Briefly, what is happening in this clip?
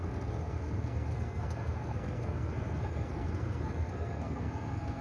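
Wirtgen W 100 H cold milling machine working under load: a steady diesel engine drone mixed with the continuous grinding noise of the milling drum cutting into the asphalt road surface, with a thin steady whine over it.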